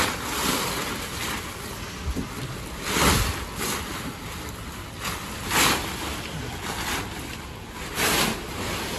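Plastic tarp crinkling and rustling as it is dragged back off a car body, with a few louder swishes along the way.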